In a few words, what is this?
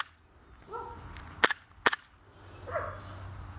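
airsoft pistol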